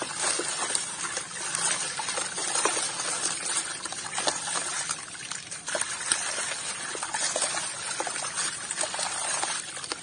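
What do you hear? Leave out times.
A block of dry, grainy dirt crumbled by hand over a basin of water, crackling as it breaks, while the loose grit trickles and splashes into the water in irregular pours.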